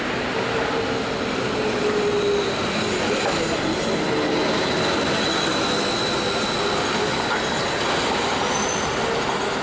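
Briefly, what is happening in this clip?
New Flyer electric trolleybus at a stop and moving off, a faint steady high whine from its electric drive sitting over loud, continuous city street traffic noise.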